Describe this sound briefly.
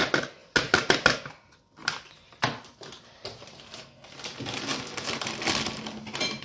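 Paper pudding-mix packets being handled, crinkled and torn open: irregular bursts of rustling and crackling separated by short pauses.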